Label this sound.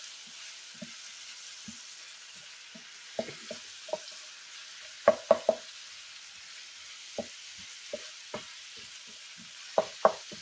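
frying pan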